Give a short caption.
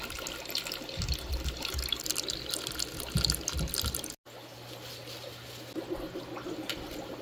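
Water running and splashing over a steady low hum from aquarium equipment, after a short silence. After a cut, water sloshing as a hand moves through a bucket of water.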